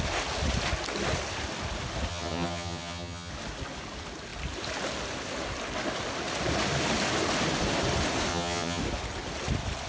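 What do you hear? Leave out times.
Wind buffeting the microphone over waves sloshing against the jetty rocks.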